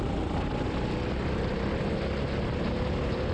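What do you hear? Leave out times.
Go-kart engine running flat out, heard on board, its pitch climbing slowly as the kart accelerates down the straights and dropping back into the corners, under heavy wind rush on the microphone. Three brief higher-pitched sounds come and go along the way.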